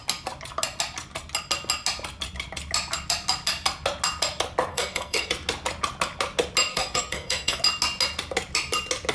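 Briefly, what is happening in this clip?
A fork beating raw eggs in a ceramic bowl, clicking rapidly and evenly against the sides, growing louder as it goes.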